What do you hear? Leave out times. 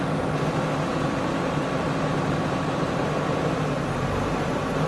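JCB 3DX backhoe loader's diesel engine running steadily.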